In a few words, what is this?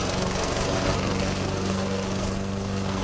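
lawn mower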